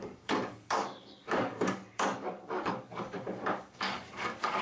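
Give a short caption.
Metal tools clanking on a radiator valve as its nut is undone with an adjustable spanner and water pump pliers.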